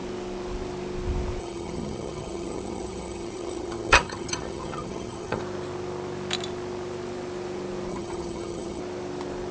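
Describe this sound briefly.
Hand sanding.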